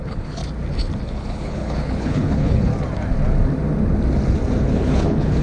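Wind buffeting the microphone over the steady low rumble of a fishing boat, with seawater washing along the hull.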